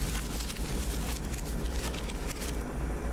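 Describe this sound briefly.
Cosori glass electric kettle at the boil.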